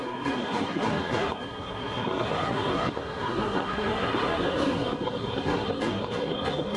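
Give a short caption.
Many fireworks and firecrackers going off across the neighbourhood at once, a near-continuous crackle of bangs and pops. Steady high-pitched tones run underneath.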